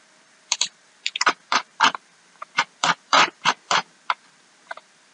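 Clicking on a computer: about fifteen short, sharp clicks of mouse buttons and keys at irregular intervals, some in quick pairs.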